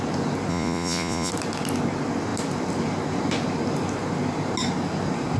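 Thick custard being poured from a bowl into a glass over crumbled cake: faint soft squishing with a few small ticks, then a sharp ringing clink of dish against glass about four and a half seconds in.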